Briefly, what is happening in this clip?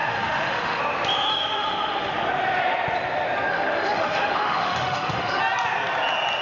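Voices and calls echoing around a large gymnasium during an indoor volleyball rally, with sharp slaps of the ball being hit and short squeaks of sneakers on the hardwood floor.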